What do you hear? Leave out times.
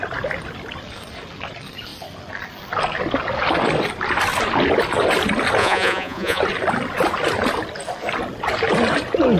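Water sloshing and splashing around the legs of a person wading through a river while paying out a floating net.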